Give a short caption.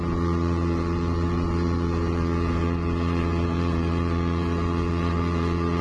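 40-horsepower outboard motor running steadily at speed while towing, a low, even drone that holds its pitch throughout, with the rush of the wake behind it.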